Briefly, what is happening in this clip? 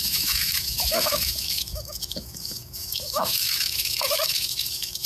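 Domestic ducks giving scattered short, soft quacks and murmurs while they peck and rustle through the shredded Easter grass of a treat basket. A steady high hiss runs behind them.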